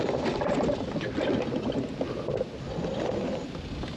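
Mobility scooter rolling over bumpy grass: irregular rattles, clicks and knocks from the scooter, busy at first and thinning out after about three seconds.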